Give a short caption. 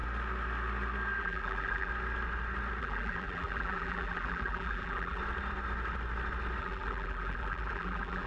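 Kubota BX compact tractor's small three-cylinder diesel engine running steadily while it drives its front-mounted snowblower through snow, with a steady high whine over the engine note.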